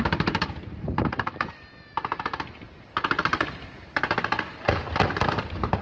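A fireworks display firing rapid salvos: runs of sharp cracks in quick succession, like machine-gun fire, each run lasting half a second to a second, about seven runs with short pauses between them.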